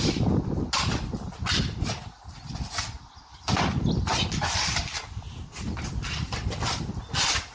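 Feet in sneakers stepping, stamping and scuffing on a concrete patio during a kung fu footwork drill: an irregular run of sharp slaps, with a quieter gap about two seconds in, over a low rumble.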